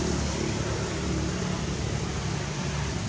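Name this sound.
vehicle engine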